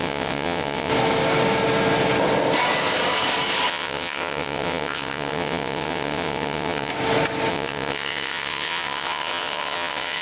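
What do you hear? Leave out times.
Fİ.8 HTYA-6 hydraulic board edger running and sawing the bark edges off boards fed through it one after another: a loud, continuous sawing noise over a steady machine whine that fades and returns several times as the cut changes.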